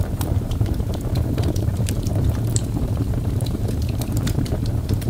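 Fire crackling in a fireplace: irregular sharp pops and snaps, several a second, over a low steady rumble of burning.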